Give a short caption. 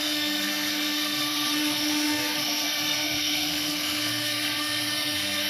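CNC router spindle running at speed with its bit carving grooves into an MDF door panel: a steady whine and hum over the noise of the cutting, swelling slightly now and then.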